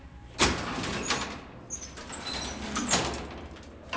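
Collapsible steel scissor gate of a 1929 ASEA freight elevator car being slid by hand, rattling as it goes. A sharp metal clank comes about half a second in and another near three seconds, with brief metallic ringing.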